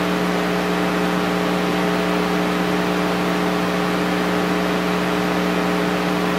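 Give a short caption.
Steady electrical mains hum: a low, unchanging tone with a stack of evenly spaced overtones over faint hiss, with no other sound.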